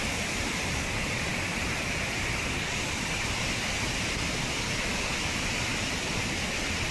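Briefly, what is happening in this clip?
Large waterfall pouring into a pool below: a steady, even rush of falling water.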